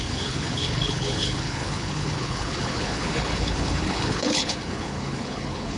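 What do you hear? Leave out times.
Steady low rumble of street traffic.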